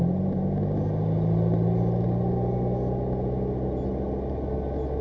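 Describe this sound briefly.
Car engine heard from inside the cabin, running at a low steady speed with a couple of brief dips in pitch.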